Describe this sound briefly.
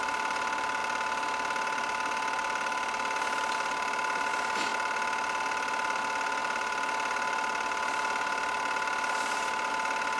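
An 8mm film projector running: a steady whirr and chatter from the film transport.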